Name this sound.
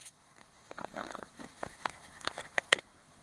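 frying pan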